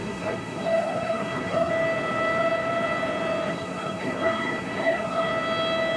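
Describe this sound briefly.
Diesel shunting locomotive BB 64047 (BB 63500 series) sounding its horn on one steady note.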